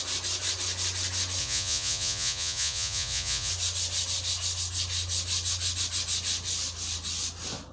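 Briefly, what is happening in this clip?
Hand sanding a long rounded wooden piece with sandpaper.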